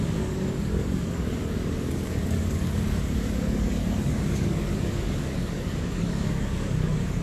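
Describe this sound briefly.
Busy road traffic at close range: motorcycles, cars and buses passing with a steady engine rumble.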